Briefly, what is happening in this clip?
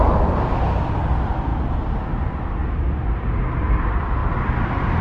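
Road traffic.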